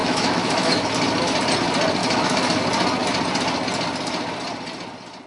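1914 Maytag washing machine running on its small gasoline engine: a steady, rapid mechanical clatter of engine beats and gearing. It fades out near the end.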